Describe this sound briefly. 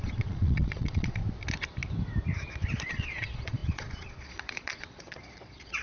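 Hands working the plastic casing of a DJI Spark drone battery.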